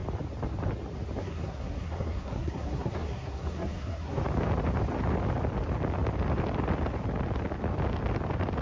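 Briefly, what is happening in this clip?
Wind buffeting the microphone on the open deck of a moving sightseeing boat, over a steady low rumble of the boat and its wash on the water.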